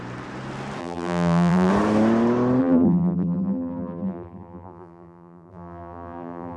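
BMW M4 Competition's twin-turbo straight-six accelerating past, its note rising in pitch for about two seconds and then dropping sharply a little over two and a half seconds in. The engine holds a steady note, fades as the car pulls away, and grows louder again near the end.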